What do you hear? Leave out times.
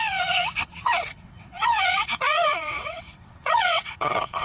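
Yorkshire terrier 'talking': a series of about seven short whining calls, each bending up and down in pitch, with brief pauses between them.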